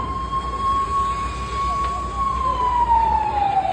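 Emergency vehicle siren in a slow wail: one clear tone that holds steady, then slides down in pitch over the last second or so.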